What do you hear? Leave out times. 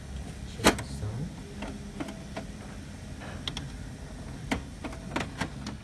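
HP LaserJet M203dn laser printer running after power-on with a new toner cartridge fitted: a steady mechanical hum with scattered clicks and clacks, the sound taken as normal now that the old cartridge's noise is gone.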